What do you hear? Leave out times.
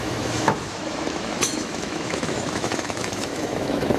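Train station platform ambience: a steady wash of noise with a few sharp knocks and clicks.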